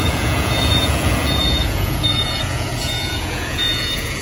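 Diesel engine of a Kobelco crawler excavator running under load with a deep rumble, and a reversing alarm beeping faintly with short high beeps every second or so.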